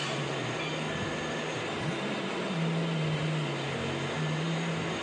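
Milling machine running under power during a helical grooving cut, a steady dense mechanical noise with a low hum that shifts between a few pitches.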